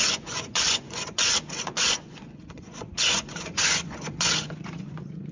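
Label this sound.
ice shaver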